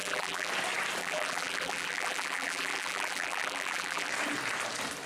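Audience applauding, a steady clapping that dies down near the end.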